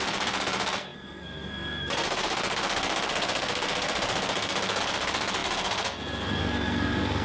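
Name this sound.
machine gun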